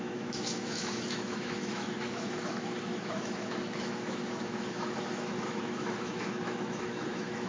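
Water being poured from a glass measuring cup into an empty plastic bottle: a steady trickling splash that starts with a couple of clicks about half a second in and keeps on running.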